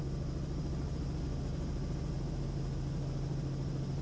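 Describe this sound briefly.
Helicopter in level flight: the steady drone of its engine and rotors, a constant low hum over an even rushing noise.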